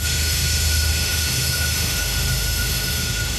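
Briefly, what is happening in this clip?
Covered hopper cars of a freight grain train rolling past: a steady low rumble of wheels on rail with a thin, steady high-pitched wheel squeal over it.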